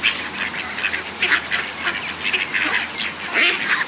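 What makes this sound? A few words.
duck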